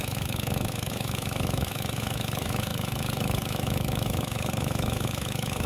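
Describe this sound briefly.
A tour boat's engine runs steadily under a broad rushing hiss.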